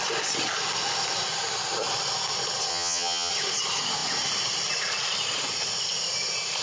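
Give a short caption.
Steady high-pitched insect drone.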